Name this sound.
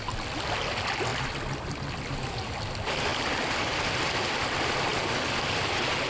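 lake waves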